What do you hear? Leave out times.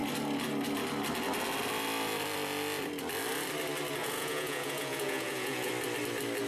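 Motorcycle being kick-started.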